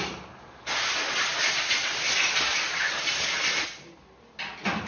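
Compressed air blowing in hissing blasts: a short blast, then one long blast of about three seconds, then another short one near the end.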